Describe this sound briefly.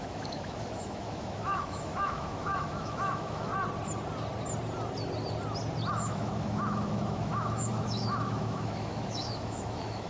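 Northern pintails calling.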